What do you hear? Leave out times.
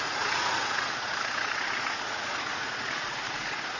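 Kawasaki KLR 650 single-cylinder four-stroke engine running as the motorcycle rides along and down a dirt forest trail.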